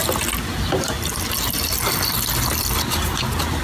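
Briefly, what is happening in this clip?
Fuel being poured into a gas RC car's fuel tank.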